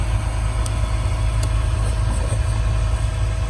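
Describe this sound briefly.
Steady low rumble with a faint constant hum above it. It does not change and has no distinct knocks or tool sounds.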